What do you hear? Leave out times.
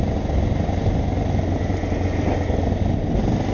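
Honda Dominator 650's single-cylinder engine running as the motorcycle rides along, mixed with steady wind rush on a helmet-mounted camera.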